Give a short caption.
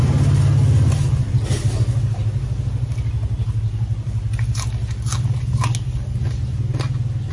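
Close-up chewing and crunching of crisp fresh leaves wrapped around raw beef, with scattered sharp crunches.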